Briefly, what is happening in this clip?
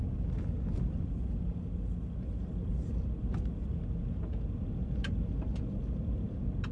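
Car driving slowly over a dirt road, heard from inside: a steady low rumble of tyres and road, with scattered sharp ticks and clicks throughout.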